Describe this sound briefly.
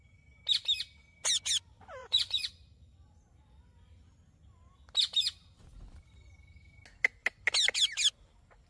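Rose-ringed parakeets calling.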